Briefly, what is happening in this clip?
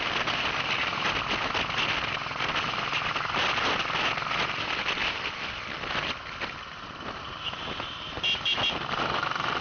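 Royal Enfield single-cylinder motorcycle engine running under way with a rapid exhaust beat, mixed with wind noise on the microphone.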